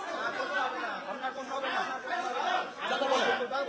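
Overlapping voices in a large room: several people talking at once.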